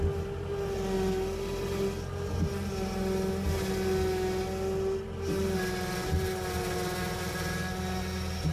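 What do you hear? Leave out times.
John Deere 318 skid steer running under load as it pushes through brush, its engine-and-hydraulic whine rising and dipping in pitch as the load changes.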